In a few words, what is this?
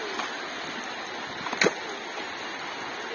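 water splashing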